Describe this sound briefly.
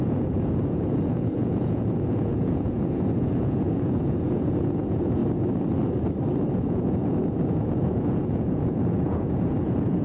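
Airbus A320 jet engines at takeoff power, heard inside the cabin over the wing: a loud, steady rumble of engines and rushing air as the airliner lifts off and climbs.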